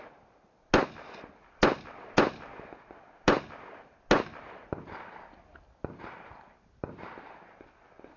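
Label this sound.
rifle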